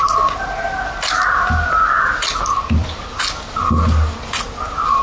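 Utility-knife blade shaving and whittling a small wooden lure blank: short, sharp cutting strokes about once a second, with a few soft low thumps between them.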